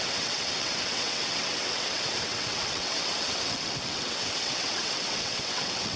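Tropical-storm wind rushing through forest trees along with rain, a loud, steady, even noise, with some wind buffeting on the microphone.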